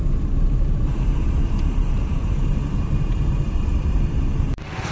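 Car road and engine noise heard from inside the cabin while driving: a steady low rumble. It cuts off abruptly near the end, giving way to a quieter ambience.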